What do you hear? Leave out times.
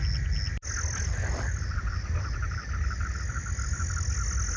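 Night chorus of frogs calling in rapid pulsed trains, over insects chirping at an even rate and a steady high-pitched insect whine, with a low rumble underneath.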